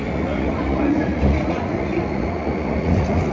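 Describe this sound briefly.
Onboard running noise of an MTR M-Train carriage in motion: steady rumble of wheels on rail with a low hum, and a faint electric traction whine rising slowly in pitch as the train picks up speed.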